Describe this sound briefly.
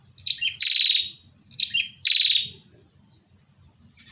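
Female ashy tailorbird (prenjak kepala merah) calling.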